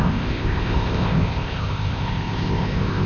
In the alley inside the traditional market, vendors peddling, Binaural recordings, Sony PCM D100+ Soundman OKM II
Hsinchu County, Taiwan